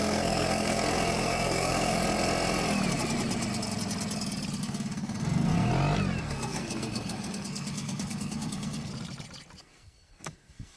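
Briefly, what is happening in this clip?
Yamaha 3 hp single-cylinder two-stroke outboard motor running under way.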